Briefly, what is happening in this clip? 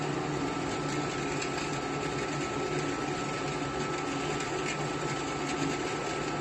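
Charcoal briquette extruder machine running steadily while it pushes out a hexagonal charcoal briquette log: a constant machine hum with a faint, steady high whine over it.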